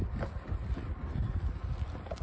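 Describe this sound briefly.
Gusting wind buffeting the microphone, an uneven low rumble.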